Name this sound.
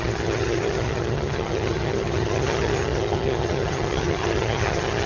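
wind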